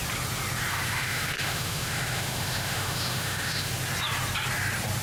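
Birds calling: harsh calls and a few short, high, falling chirps over a steady low hum, with one sharp click about a second in.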